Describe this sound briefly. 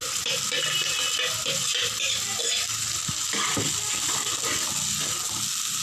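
Ground onion-tomato paste frying in hot oil in a nonstick kadai, sizzling steadily as a spoon stirs and scrapes it into the sautéed onions.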